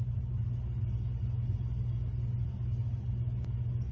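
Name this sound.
warbler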